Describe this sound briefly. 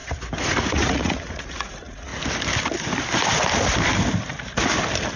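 Plastic trash bags, plastic wrap and cardboard rustling and crinkling as trash is rummaged through and shoved aside by hand, with irregular sharp crackles and bumps.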